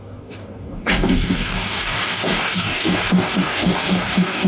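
A buttered slice of bread sizzling in a hot non-stick frying pan. The steady hiss starts suddenly about a second in, with small crackles as the butter melts into the pan.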